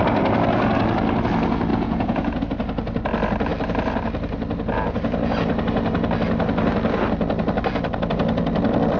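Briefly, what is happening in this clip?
Bell UH-1 Huey helicopter flying low, its rotor beating steadily over the engine drone, the sound swelling and fading as it passes.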